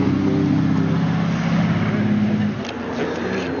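A steady low engine hum that fades out a little under three seconds in.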